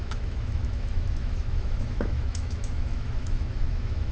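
Light metallic clicks and ticks from handling a disassembled lock cylinder housing and its small brass pins, a few scattered taps with a short cluster in the middle. Under them runs a steady low background rumble.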